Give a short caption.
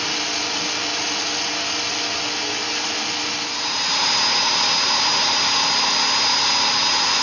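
Electric drills spinning the pinion shafts of a small bevel-gear differential gearbox.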